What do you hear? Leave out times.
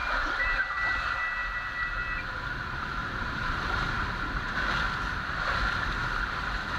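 Water rushing and a rider on a mat sliding down a fiberglass racing water slide.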